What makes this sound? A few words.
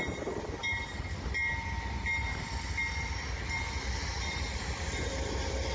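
train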